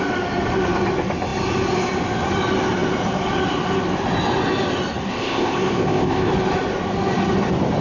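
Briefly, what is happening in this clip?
Container freight train behind a Class 66 diesel running through at speed: a long, steady rumble of the container wagons' wheels on the rails. Several steady ringing tones sit above the rumble.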